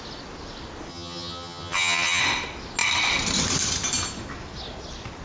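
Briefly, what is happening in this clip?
Metal spoons and forks and porcelain plates clinking and clattering as they are wiped with a towel and set down on a wooden table, in a few short bursts.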